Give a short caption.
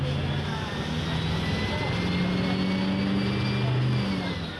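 Diesel engine of a Mercedes-Benz OF-1519 BlueTec 5 city bus, heard from inside the cabin, pulling through the gears. Its note climbs, drops at each shift and climbs again, with a higher whine rising and falling alongside.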